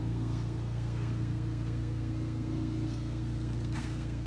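Domestic cat purring steadily while being stroked: an even, low, fluttering hum.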